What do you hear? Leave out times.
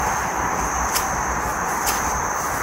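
An insect chirring in a steady high tone against quiet outdoor background noise.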